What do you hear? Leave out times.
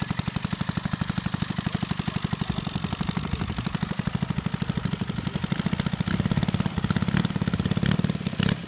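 Valach 120 B2-4T four-stroke twin-cylinder engine of a 1:3 scale Savage Bobber RC plane running on the ground with a fast, even beat.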